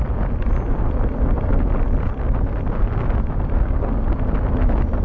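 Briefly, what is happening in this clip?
Steady wind noise buffeting a bike-mounted camera's microphone on a road bicycle riding at about 35–40 km/h, mixed with tyre and road noise, with small knocks now and then from bumps in the road.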